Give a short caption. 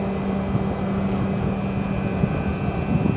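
A distant engine droning steadily, a low hum with a few fainter higher tones held level throughout, and a few faint ticks.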